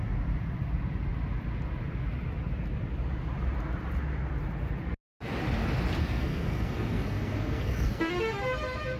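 Steady road-traffic rumble, cutting out for a moment about halfway. Near the end, a vehicle horn sounds a short run of stepped notes.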